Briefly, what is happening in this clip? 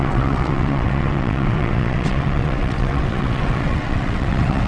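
EMD G-16 diesel-electric shunting locomotive's two-stroke V16 diesel engine working as it moves a string of freight wagons.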